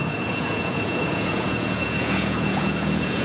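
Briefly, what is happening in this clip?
Steady, high-pitched insect drone, unbroken, over a low rumble of outdoor noise.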